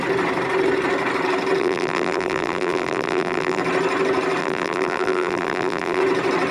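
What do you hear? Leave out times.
Large engine lathe running.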